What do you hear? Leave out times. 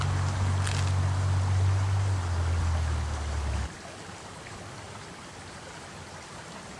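Steady rush of a shallow river running over riffles.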